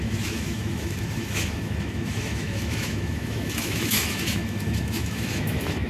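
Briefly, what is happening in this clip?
Wire shopping cart rolling and rattling over a supermarket floor.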